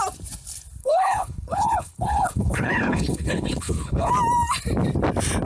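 A woman shouting a string of about six high, excited whoops, each rising and falling in pitch, the last one held longer. Wind rumbles on the microphone underneath from about one and a half seconds in.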